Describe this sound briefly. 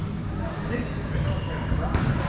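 Dodgeballs bouncing and thudding on an indoor court, with players' indistinct voices echoing in a large hall.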